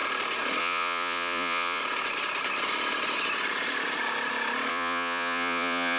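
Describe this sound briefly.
Dirt bike engine running while the bike is ridden along a trail, the revs rising and falling a few times as the throttle changes.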